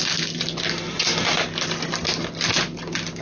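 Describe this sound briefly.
Crinkling of a Magic: The Gathering booster pack's foil wrapper and rustling of trading cards being handled, in a run of irregular rustles.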